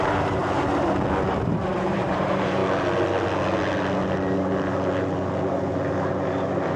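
Helicopter running close by: a steady drone with a loud rushing of rotor downwash.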